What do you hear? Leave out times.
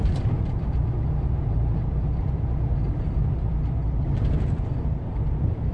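Semi truck's diesel engine droning steadily at highway speed, heard from inside the cab along with tyre and road noise.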